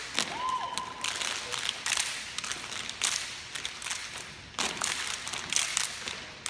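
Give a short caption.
Step team stomping and clapping in unison: sharp stomps and claps in rhythmic phrases, with short quieter gaps between them.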